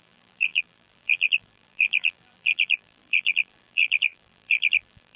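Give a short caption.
Common quail calling.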